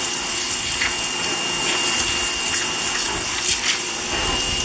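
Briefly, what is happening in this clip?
WAP Ousada Plus 2200 electric pressure washer running with the trigger held: the motor and pump give a steady high whine over the loud hiss of the water jet blasting against stone and soil.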